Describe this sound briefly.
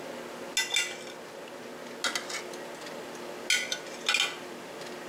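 Metal kitchen tongs clinking against a glass baking dish and a stainless steel skillet as pieces of chicken are moved into the sauce.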